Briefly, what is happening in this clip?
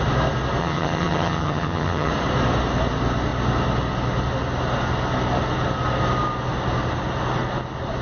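Volvo B8RLE bus running in service, heard inside the passenger cabin: a steady low diesel engine drone with ZF gearbox and drivetrain noise.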